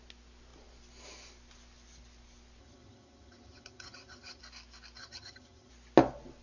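Small metal parts of a super spacer being handled during reassembly: a light scrape, then a run of faint clicks, then one sharp metal clunk near the end.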